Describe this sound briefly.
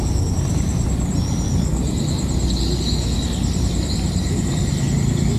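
Outdoor ambience: a steady low rumble under a faint high whine.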